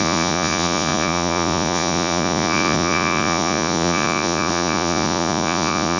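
Laboratory stirrer motor running steadily while it stirs a caffeine sample dissolving in water: a constant hum over a steady hiss.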